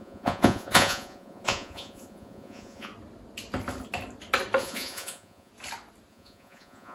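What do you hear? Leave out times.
Soaked recaudo ingredients (chiles, rice, bread, tomatoes) handled in their soaking water: a series of wet splashes, drips and squishes.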